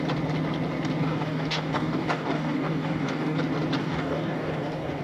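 Frigidaire washing machine agitating a sudsy load: a steady motor hum with scattered clicks throughout.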